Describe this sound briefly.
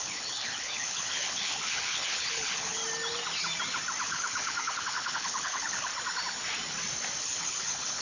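Outdoor nature ambience: birds chirping and calling over a steady high insect buzz.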